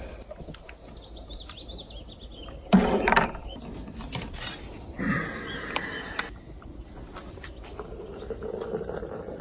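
Camp cooking gear being handled: a clatter about two and a half seconds in as the Jetboil cup is lifted off its burner, a few lighter knocks and clicks, then hot water pouring into a glass French press near the end. Faint bird chirps underneath.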